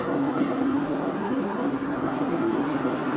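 Steady in-cabin road and engine noise of a car driving at about 70 km/h, recorded by a dashcam, with a constant low drone.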